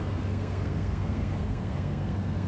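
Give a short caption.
A light high-wing aircraft's piston engine and propeller running steadily, heard from inside the cockpit: a loud, even low hum over a rush of air noise.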